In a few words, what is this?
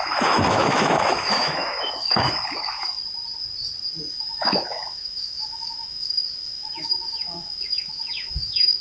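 water splashing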